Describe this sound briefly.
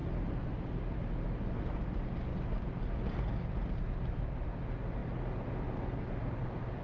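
Car driving at a steady speed.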